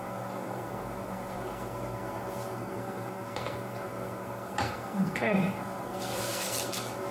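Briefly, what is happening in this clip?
Steady electric hum from the plugged-in, running egg incubator, with a few light clicks of glass and plastic.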